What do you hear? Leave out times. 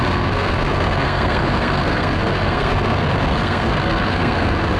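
BMW F800ST motorcycle's parallel-twin engine running steadily while riding at road speed, heard from a camera mounted on the bike, mixed with heavy wind and road noise. Very loud and even, with no gear changes or sharp revs standing out.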